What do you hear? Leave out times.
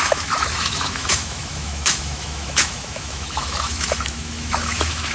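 A machete chopping into wet ground.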